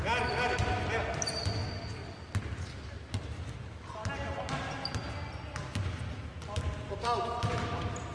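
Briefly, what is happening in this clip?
Basketball being dribbled on a hardwood court, repeated bounces echoing in a large, near-empty arena, mixed with players' voices calling out on court.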